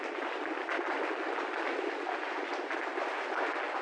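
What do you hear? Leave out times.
Bicycle tyres crunching over a loose gravel path: a steady crackle with scattered sharper clicks of stones.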